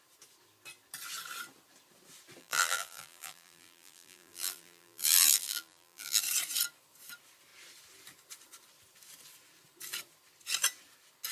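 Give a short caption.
Steel bricklaying trowel scraping and spreading cement mortar on clay bricks.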